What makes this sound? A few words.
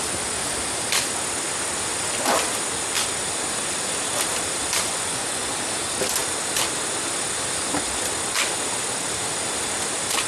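knocking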